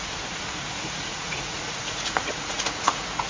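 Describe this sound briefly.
Close-miked mouth sounds of a person chewing grilled chicken with the mouth closed: scattered small wet clicks and smacks, a couple of them louder, over a steady hiss.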